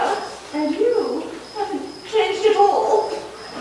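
Wordless vocal exclamations from actors on stage, drawn out and sliding up and down in pitch, in several short bursts with gaps between.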